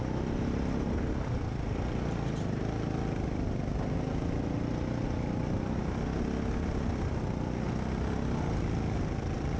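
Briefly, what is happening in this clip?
Go-kart engine heard from the driver's seat, running hard around a track, its pitch rising and falling again and again as the kart slows for corners and accelerates out of them, over a heavy low rumble.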